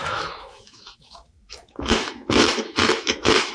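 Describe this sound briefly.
Close-miked biting and chewing of shell-shaped filled macarons: the crisp shells crackle in bursts of sharp clicks, with short pauses between mouthfuls.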